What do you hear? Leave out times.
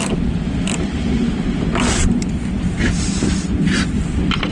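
Ratchet wrench clicking in quick runs, with pauses between them, as a battery cable terminal is tightened onto the battery post.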